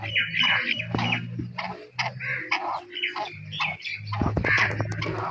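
Black francolin giving a rapid run of short, harsh squawking calls, with a low hum that comes and goes underneath.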